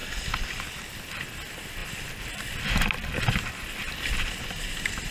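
Skis sliding and turning on snow, a continuous hiss broken by a few short sharp clicks, the loudest about two and a half seconds in.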